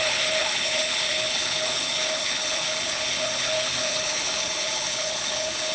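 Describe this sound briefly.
Small electric motor driving the cutter on a homemade rose engine lathe, running with a steady high whine while the cutter engraves a pattern into a disc.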